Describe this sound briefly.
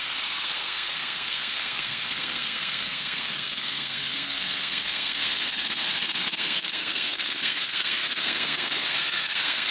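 N-gauge model electric train, a 12-car Keikyu 2100 series set, running on TOMIX superelevated track: a steady rushing rattle of wheels on the rails, with quick clicks over the rail joints.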